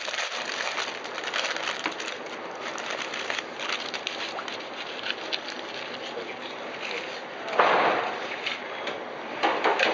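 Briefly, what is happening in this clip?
Dry thyme and bay leaves crackling and rustling as they are crumbled by hand from a plastic bag.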